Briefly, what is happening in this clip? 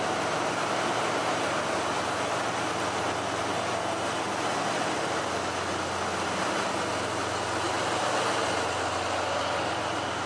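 Diesel-electric locomotive of the Seven Stars in Kyushu train (JR Kyushu DF200-7000) pulling slowly into the platform, its engine running with a low hum under the rumble of the wheels and cars.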